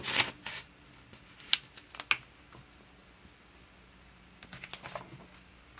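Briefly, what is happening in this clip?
Glossy comic-book pages being turned by hand.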